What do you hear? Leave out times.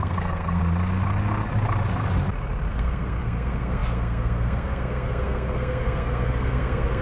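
GAZ-66 truck's engine revving up and falling back again and again as it crawls off-road, with a few short knocks.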